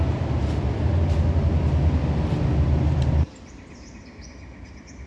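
A loud, steady low rumble cuts off abruptly about three and a half seconds in, giving way to faint, scattered bird chirps.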